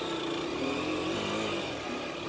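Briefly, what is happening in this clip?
Race GSR 125 motorcycle's 125 cc engine running while ridden slowly, its note rising and falling with the throttle.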